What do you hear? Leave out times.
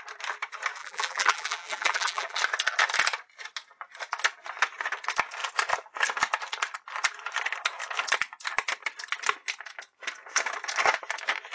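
Thin clear plastic bag crinkling as hands work an action figure out of it: a dense run of small crackles.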